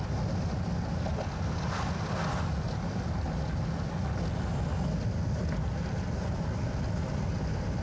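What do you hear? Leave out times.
Road noise inside a moving car's cabin.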